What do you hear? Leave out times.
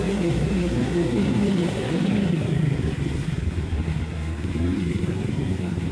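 A motor vehicle's engine running.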